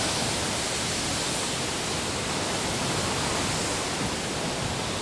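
Hurricane wind and rain as a loud, steady rushing hiss, easing a little near the end.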